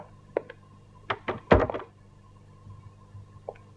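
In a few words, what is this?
footsteps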